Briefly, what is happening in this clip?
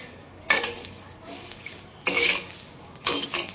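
A steel spoon scraping and stirring whole spices (cumin seeds, bay leaves, cardamom, dried chillies) across a flat griddle as they are lightly roasted.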